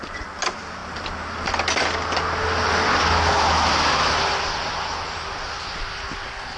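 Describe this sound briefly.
A car passing on the road alongside.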